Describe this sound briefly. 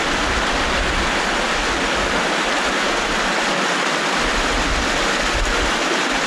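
Small mountain creek running over rocks, a steady rush of water. Now and then a low rumble comes and goes beneath it.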